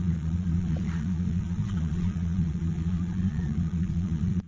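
A steady low machine hum, like a small fan or motor running, that drops away suddenly near the end to a much fainter hum.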